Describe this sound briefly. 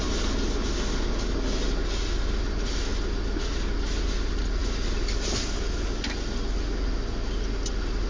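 Steady low mechanical drone heard from inside a car in an automatic car-wash bay.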